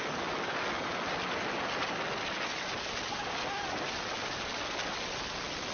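Steady rushing noise on a police body-worn camera's microphone, as of wind and clothing rubbing over it.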